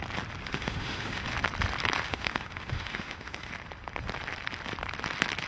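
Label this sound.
rain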